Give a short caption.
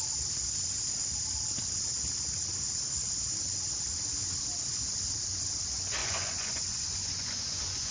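Steady high-pitched insect chorus.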